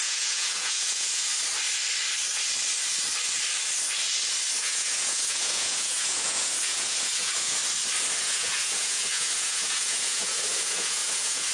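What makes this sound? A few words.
steam locomotive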